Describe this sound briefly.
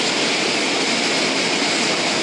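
Automatic car wash heard from inside the car: spinning cloth brushes scrubbing across the windows and water spraying onto the body, a steady wash of noise with a few faint ticks.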